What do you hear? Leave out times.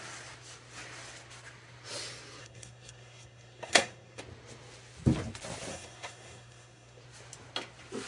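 Jackets being hung on plastic coat hangers on a curtain rod: soft rustling of coat fabric with a few sharp clicks and knocks of hangers against the rod, at irregular moments.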